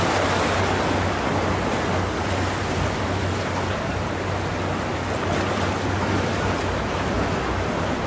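Sea waves washing steadily on the shore, with a steady low hum underneath.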